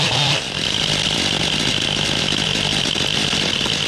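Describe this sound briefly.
Gasoline chainsaw at full throttle cutting through a fallen tree trunk, its engine note wavering under load.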